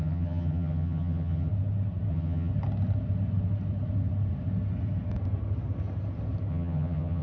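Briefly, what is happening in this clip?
A steady low rumble throughout, with a scatter of light clicks and taps of kitchen utensils.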